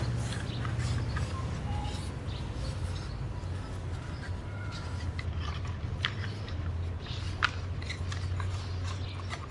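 Sheets of joss paper being folded and rolled by hand, with soft rustles and small crackles, over a steady low hum.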